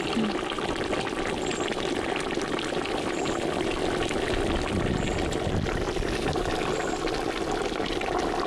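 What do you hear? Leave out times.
Chicken and potato stew boiling in a large aluminium pot over an open wood fire: a steady bubbling with many small pops.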